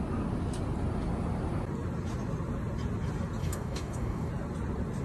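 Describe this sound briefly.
Steady low rumble of an Airbus A350 cabin in flight, airflow and engine noise.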